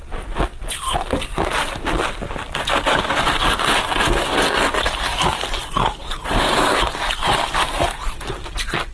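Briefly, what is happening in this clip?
Crushed ice being bitten and chewed, a fast, continuous crunching of ice between the teeth, picked up close by a clip-on microphone.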